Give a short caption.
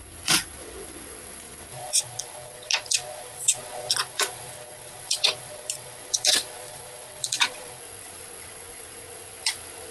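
Irregular light clicks and taps of a 3D-printed plastic light housing and small M3 screws being handled and fitted.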